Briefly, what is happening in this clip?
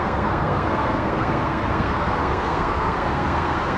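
Steady outdoor background rumble and hiss, even in level, with a few faint short high chirps.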